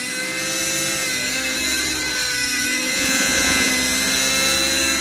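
Align T-REX 600N nitro RC helicopter in flight: the glow engine's high, steady whine and the rotor buzz, held by the AR7200BX governor under test. The pitch sags briefly and recovers twice, once near the start and once around the middle.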